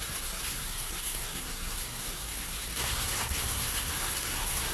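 Low, steady rumble of a Mercedes-Benz articulated city bus driving slowly, with small birds chirping faintly. The background changes abruptly about three seconds in, becoming brighter and hissier.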